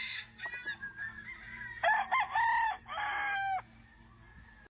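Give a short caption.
Gamefowl roosters crowing again and again, several long crows, some overlapping, with shorter calls between them.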